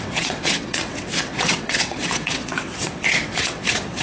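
A tarot deck being shuffled in the hands: a quick, uneven run of soft card snaps as cards are pulled and dropped from one hand to the other.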